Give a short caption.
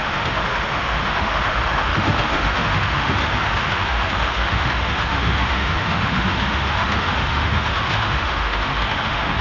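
Model trains running on the layout track: a steady, even hiss with a faint low rumble underneath.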